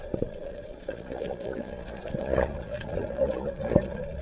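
Underwater sound through a camera's waterproof housing: a muffled steady hum with a wavering drone over it and scattered clicks and knocks.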